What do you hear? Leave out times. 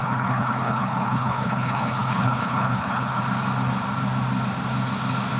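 New Holland CSX7070 combine harvester running steadily while cutting wheat: an even engine and machinery drone with a hiss over it, growing gradually louder as it comes closer.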